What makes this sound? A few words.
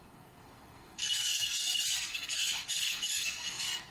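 parakeet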